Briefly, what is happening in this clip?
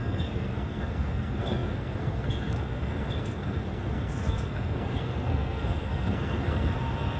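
Keikyu New 1000 series electric train running at speed, heard from inside the front cab: a steady rumble of wheels on rail with scattered light clicks.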